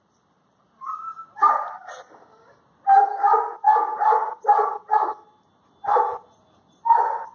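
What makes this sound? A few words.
dog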